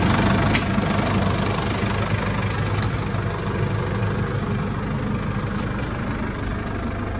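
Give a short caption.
Massey Ferguson 5712 tractor's four-cylinder diesel engine idling steadily.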